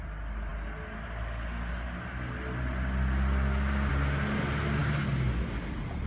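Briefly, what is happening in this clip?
A motor vehicle passing close by.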